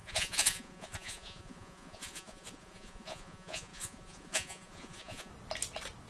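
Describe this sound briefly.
Aluminium foil crinkling and rustling in short, irregular bursts as it is handled and pressed over a shisha bowl.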